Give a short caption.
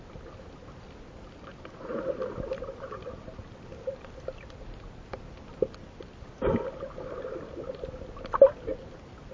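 Muffled underwater sound picked up by a submerged camera.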